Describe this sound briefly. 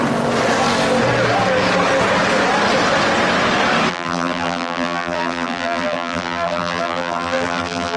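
A pack of Hobby Stock race cars running on a dirt oval, several engines blending into one loud, steady drone.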